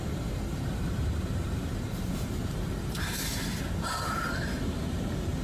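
Steady low background rumble, with two short, noisy breaths from a person about three and four seconds in, the second with a faint whistle through the nose, and a brief click near the end.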